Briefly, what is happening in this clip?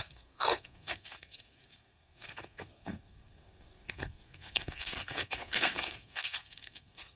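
Slime squeezed out of soft plastic pumpkin-shaped cups into a bowl of glossy slime: irregular sticky clicks, crackles and squelches in short clusters, with quiet gaps between.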